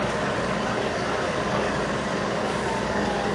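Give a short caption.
Steady engine drone with a constant low hum.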